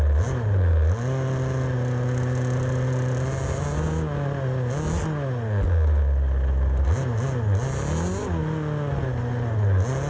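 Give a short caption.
HPI Baja 5B RC car's small two-stroke petrol engine, heard close from the onboard camera, revving up and dropping back over and over as the throttle is worked, with a few longer steady stretches at held throttle. A high hiss comes and goes with it.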